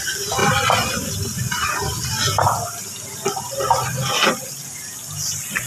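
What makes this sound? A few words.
frying onions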